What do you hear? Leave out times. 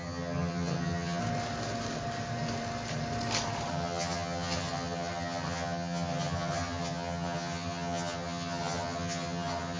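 Toro Ultra electric leaf blower-vac running in vacuum mode, a steady whine from its motor and impeller over a rush of air, with frequent sharp clicks and cracks as dry leaves and sticks are sucked in and shredded.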